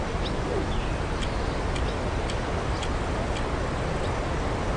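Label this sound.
watch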